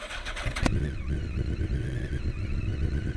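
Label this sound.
motorcycle engine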